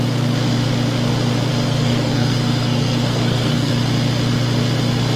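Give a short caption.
Sanyo microwave oven running, a steady low electrical hum.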